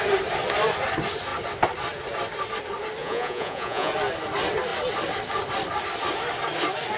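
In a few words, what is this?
wood scraping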